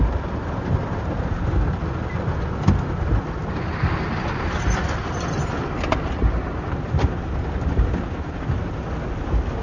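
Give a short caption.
Heavy rain beating on a car's roof and windshield, heard from inside the moving car over a steady low road rumble.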